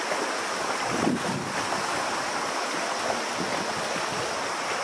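Rocky river rushing over boulders: a steady rush of water.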